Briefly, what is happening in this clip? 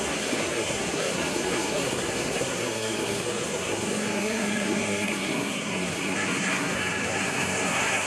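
Mitsubishi Fuso Canter light truck's diesel engine pulling steadily under load up a steep dirt grade.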